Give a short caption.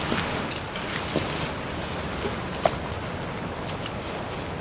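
Steady rain, with fabric rustling as a rain poncho and tent are handled, and a few sharp clicks and taps.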